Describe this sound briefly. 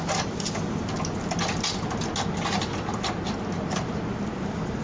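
Irregular metallic clicks and clinks as a belt of 12.7 mm cartridges is laid into the segmented feed chute of an M3M heavy machine gun mount. A steady low hum runs underneath.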